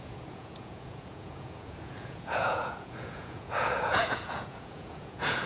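A person breathing out sharply three times, short breathy puffs a second or so apart, over faint room tone.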